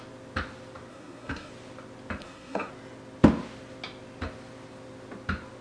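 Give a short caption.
Rolling pin being pushed back and forth over pie dough on a countertop.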